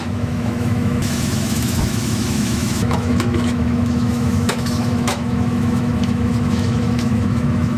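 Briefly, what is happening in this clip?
Food-stall kitchen work.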